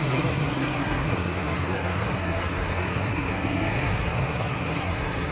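Towed aircraft ground power unit running steadily: a constant engine hum with a droning tone, over a steady background rush. The droning tone weakens about halfway through.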